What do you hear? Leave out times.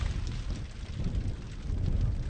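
Wind rumbling on the microphone, with water splashing and dripping a few times as a cast net full of bait fish is pulled up out of the water beside the boat.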